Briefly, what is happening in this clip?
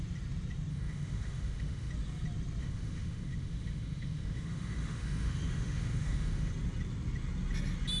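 Dense rush-hour city traffic heard from inside a car: a steady low rumble of engines and tyres.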